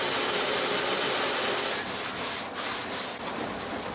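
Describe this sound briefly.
Shop vacuum running steadily with a high whine as its hose nozzle is drawn over a perforated plywood bench seat.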